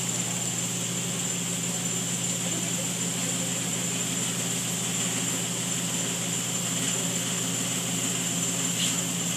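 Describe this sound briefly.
Steady mechanical hum of a large building's ventilation or air-handling fans, unchanging throughout.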